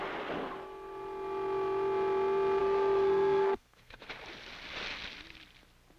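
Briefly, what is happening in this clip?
Steam hissing.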